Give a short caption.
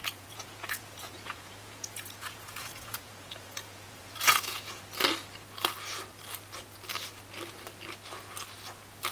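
Crunching and chewing of crisp fried saltfish fritters close to the microphone, with irregular crackles as the fritters are broken apart by hand.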